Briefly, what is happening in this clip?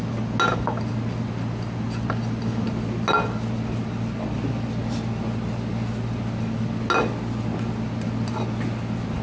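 A frying pan of bread cubes sautéing in butter, shaken and stirred with wooden chopsticks.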